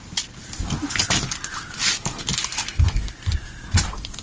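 Handling of a diamond-painting canvas under its clear plastic cover film: irregular light clicks and crinkles as a hand presses the film and lays a tape measure across the canvas.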